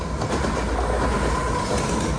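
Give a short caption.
Three Canadian Pacific GE diesel-electric locomotives running light.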